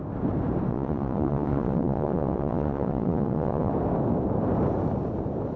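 A sport luge's runners with TiPLEX runner rails sliding and scraping over packed snow at speed, a steady rough rumble, with wind rushing over the camera microphone.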